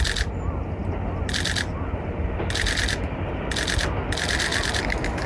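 Camera shutter firing in rapid continuous-shooting runs: six short bursts of quick clicks, each a half second or less, the longest just past the middle.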